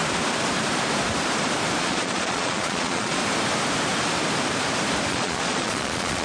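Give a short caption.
Water pouring down a stepped stone weir into the pool below, a steady rushing with no change.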